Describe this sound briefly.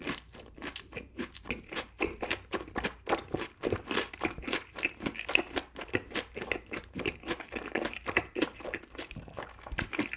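Close-miked eating of a crumb-coated mozzarella corn dog in cheddar cheese sauce.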